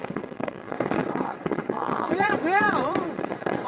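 Many firecrackers popping in quick, irregular succession, with people's voices rising over them about two seconds in.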